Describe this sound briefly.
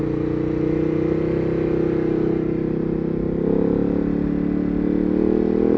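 Ducati Monster 1200S's L-twin engine under way, revs rising and falling through the bends.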